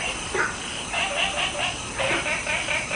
樹蛙亭, 埔里鎮 Puli Township - Frogs chirping
Frogs chirping
Zoom H2n MS+XY